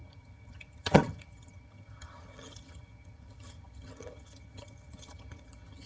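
Close-miked eating of a soft bread bun: one loud sharp sound about half a second in, then soft chewing with light crackles.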